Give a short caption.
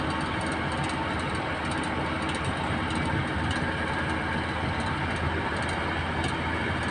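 Heavy diesel engine idling steadily, an even low rumble that holds the same pace throughout.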